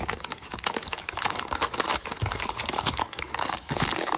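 Packing material rustling and crinkling as an item is pulled out of a cardboard box, with many small, irregular crackles and clicks.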